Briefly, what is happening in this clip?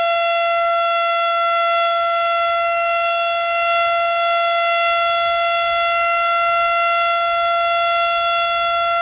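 Erick Electric outdoor warning siren sounding the steady alert signal on test: one loud held pitch with overtones that does not rise or fall, its level swelling and dipping slightly.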